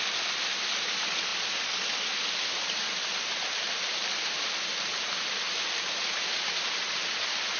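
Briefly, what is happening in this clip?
Water running over a partly ice-covered waterfall.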